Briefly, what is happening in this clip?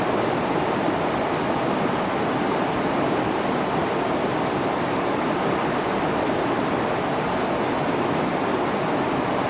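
Shallow mountain stream running over rocks and pebbles, a steady, unbroken rush of water.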